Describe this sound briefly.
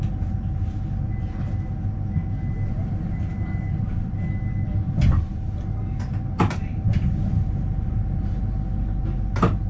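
AVG Stadtbahn light-rail car standing at a stop: its equipment runs with a steady low hum and a constant whining tone.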